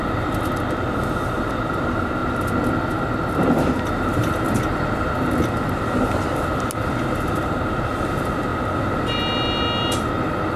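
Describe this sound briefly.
JR Central Series 85 diesel express railcar running at speed, heard from inside its front car: steady diesel drone and rumble of wheels on rail.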